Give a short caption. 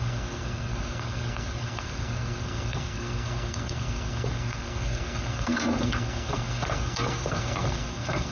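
Food sizzling steadily in a frying pan, with a utensil knocking and scraping against the pan as it is stirred.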